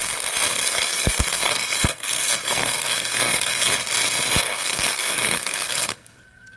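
MIG wire-feed welder arc crackling steadily for about six seconds after a short blip, then cutting off sharply. It is laying a build-up weld onto a broken exhaust manifold stud sunk below flush in a Ford modular engine's cylinder head.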